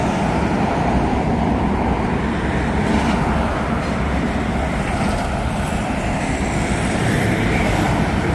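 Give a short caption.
Semi tractor-trailers driving past on a road.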